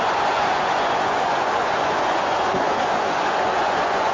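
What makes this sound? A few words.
crowd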